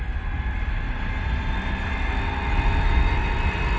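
Diesel engine of a Kenworth semi-truck running with a deep, steady rumble that grows gradually louder as the truck approaches.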